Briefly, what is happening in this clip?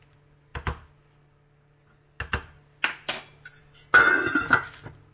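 A metal spoon knocking and clinking against a stainless steel soup pot several times.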